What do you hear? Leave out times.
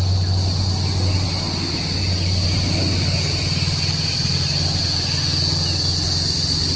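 Steady high-pitched drone of insects such as cicadas or crickets.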